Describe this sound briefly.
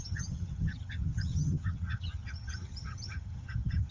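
Domestic ducks quacking and chickens clucking as a mixed flock forages, with many short chirping calls throughout. Gusty low rumbles come and go underneath.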